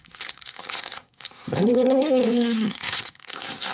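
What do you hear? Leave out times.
Packaging rustling and crinkling as parts are rummaged through in a box.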